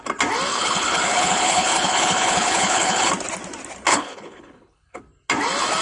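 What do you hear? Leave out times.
Kubota Z600 two-cylinder diesel being turned over by its starter motor in two bursts.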